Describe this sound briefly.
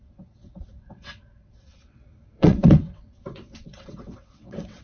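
A shadowbox frame and a picture board being handled on a tabletop: scattered light taps and knocks.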